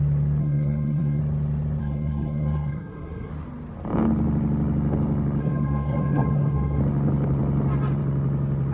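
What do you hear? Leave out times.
International 9200's Cummins M11 inline-six diesel pulling the truck along, heard from inside the cab as a steady low engine drone.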